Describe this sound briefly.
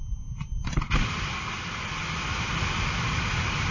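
Ethanol and liquid-oxygen rocket engine static firing, slowed to half speed: a couple of sharp pops.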